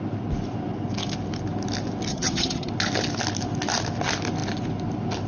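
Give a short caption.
Foil trading-card pack wrappers crinkling and tearing as they are peeled open by hand, in irregular bursts of crackle.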